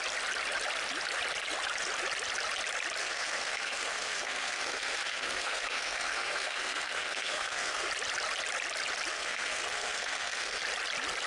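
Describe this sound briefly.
Aquarium aeration: a steady stream of air bubbles rising and breaking at the water surface, an even bubbling, trickling sound with many fine pops.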